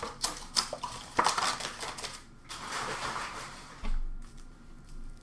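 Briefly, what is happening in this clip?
Foil trading-card packs crinkling and tearing as they are opened by hand. The rustling comes in repeated bursts, with a few sharp knocks in between.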